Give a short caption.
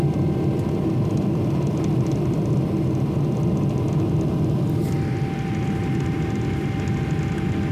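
Jet airliner cabin noise during the take-off run: a loud, steady engine rumble with a steady whine.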